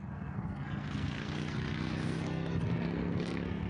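An engine running steadily: a constant low hum over a rushing noise that eases off slightly near the end.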